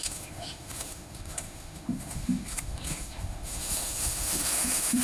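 Small garden trowel scraping and tapping in loose soil, with a few sharp clicks, then a plastic bag rustling as a hand rummages in dry flower heads, the rustle growing louder toward the end.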